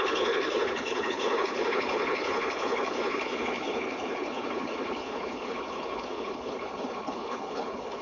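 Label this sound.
model train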